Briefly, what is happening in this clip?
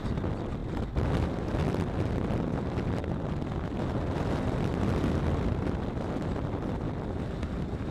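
A car driving along a country road, heard through a camera mounted on the car: steady road and wind noise.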